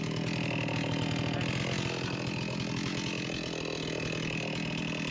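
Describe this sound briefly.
Two-stroke chainsaw running near idle, revved up and back down several times.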